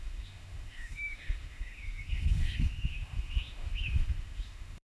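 Wild birds chirping in short, quick calls through the middle, over low gusts of wind buffeting the microphone. The sound cuts out briefly near the end.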